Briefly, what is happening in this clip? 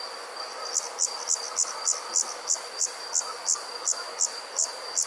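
Evening insects.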